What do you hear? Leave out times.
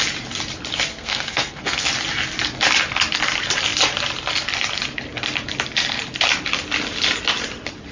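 Candy bar wrapper crinkling and crackling in irregular spurts as it is handled and opened.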